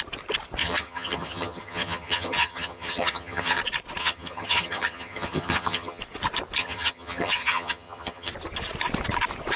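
Raindrops pattering close to the microphone: irregular light taps, several a second, some louder than others.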